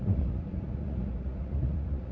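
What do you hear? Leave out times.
KiHa 47 diesel railcar running between stations, heard from on board: a steady low rumble of the diesel engine and wheels on the rails.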